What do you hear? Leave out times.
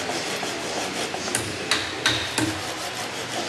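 Hammer knocks and clatter of work on a wooden Wang boat.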